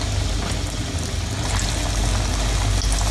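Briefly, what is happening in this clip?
Chicken vegetable rolls deep-frying in hot oil.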